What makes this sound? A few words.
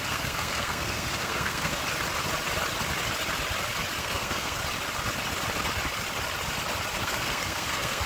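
motorcycle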